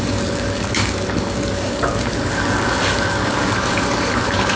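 Pot of chicken broth simmering on the stove, a soft steady bubbling, with a single light knock about half a second in.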